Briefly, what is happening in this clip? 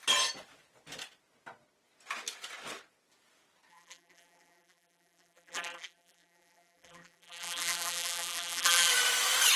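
Metal parts clank a few times as they are handled.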